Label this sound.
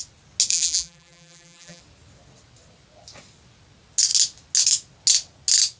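clicking mechanism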